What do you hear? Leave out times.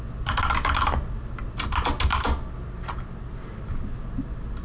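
Computer keyboard typing in short bursts of rapid keystrokes with pauses between them.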